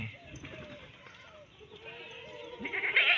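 A farm animal bleats once, loudly, with a wavering pitch, about two and a half seconds in, over faint low background sounds.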